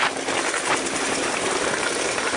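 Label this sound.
freight train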